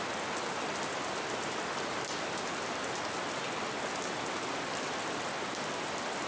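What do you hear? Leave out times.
Light rain falling steadily: an even hiss with scattered ticks of single drops landing close by.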